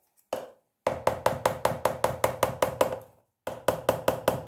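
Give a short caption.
Wire whisk working flour-and-water yeast dough in a plastic bowl.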